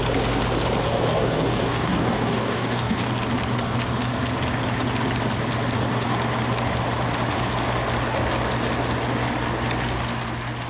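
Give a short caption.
HO scale model passenger train running past on the layout's track: a steady hum with many small clicks from the cars' wheels on the rails.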